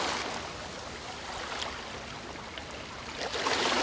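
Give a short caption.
Ocean surf.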